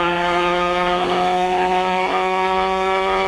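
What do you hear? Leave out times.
Honda CR80 80cc two-stroke engine in a Honda RS road-racing motorcycle, heard from onboard at full throttle: its pitch climbs through each gear and dips at four quick upshifts.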